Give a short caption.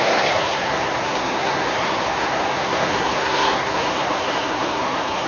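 Steady road noise of a semi truck cruising at highway speed, heard inside the cab.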